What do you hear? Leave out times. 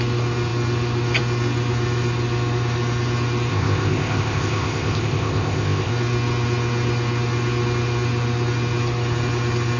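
Steady low hum of a running motor or electrical appliance, even and unchanging.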